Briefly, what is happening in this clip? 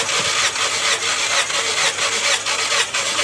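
Skoda Superb petrol engine cranked over on its starter motor with a compression gauge in one plug hole, a steady churning with an even pulse from the compression strokes, for a dry compression test.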